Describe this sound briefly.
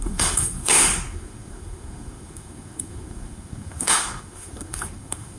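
Sharp plastic clicks and pops from small plastic tubes and their caps being pulled open and handled.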